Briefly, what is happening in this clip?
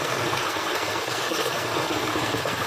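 Steady rush of stream water flowing and splashing.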